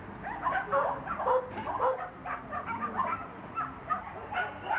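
A dog barking and yipping over and over, several short high barks a second.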